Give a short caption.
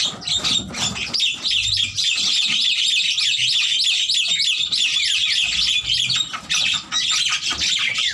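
Many Javan mynas calling at once: a dense, continuous chorus of harsh chatter and squawks.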